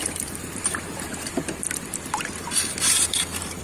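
Shallow seawater sloshing and lapping quietly, with scattered faint clicks and a small splash about three seconds in, over a low steady hum.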